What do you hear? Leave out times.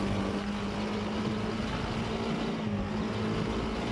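Sand buggy engine running under power while driving over dunes.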